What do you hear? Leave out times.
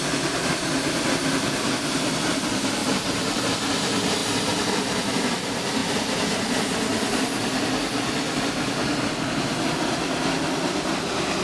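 Geared steam locomotive working a log train past at close range, with a loud, steady mix of exhaust and running-gear noise that holds level throughout.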